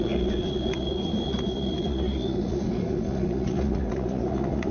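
Regional diesel railcar running along the line, its engine giving a steady drone, with the wheels clicking over rail joints a few times. A thin high whine sounds for the first two seconds or so, then stops.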